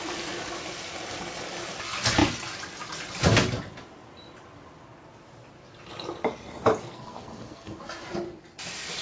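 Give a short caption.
Kitchen tap water pouring into a stainless steel sink and over pork bones in a metal mesh strainer while they are rinsed and rubbed clean by hand.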